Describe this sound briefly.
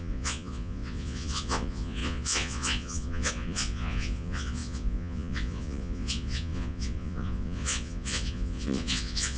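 A person eating: chewing and biting food.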